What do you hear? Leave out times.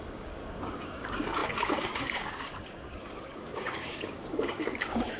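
Water splashing and trickling in short bursts at the water's edge as a landing net works in the water.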